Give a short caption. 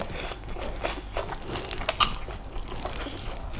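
Close-up chewing and crunching of papaya salad and raw vegetables: a steady run of crisp, wet bites and chews.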